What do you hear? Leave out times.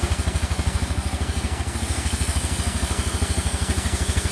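Large log-sawmill band saw and its drive running steadily, with a low pulsing drone and a high hiss that comes and goes.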